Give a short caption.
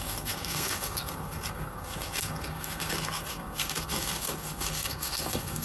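Paper rustling and scraping as the pages, tags and paper pockets of a handmade junk journal are handled and turned.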